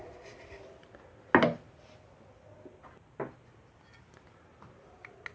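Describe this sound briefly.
Tin-can assembly handled and set down on a wooden floor.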